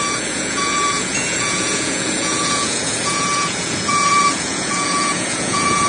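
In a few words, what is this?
reversing alarm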